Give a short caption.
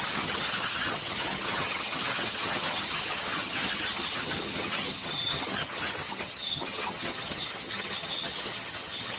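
Ultrasonic cleaning tank running: a steady hiss from the vibrating, agitated water with a faint low hum underneath.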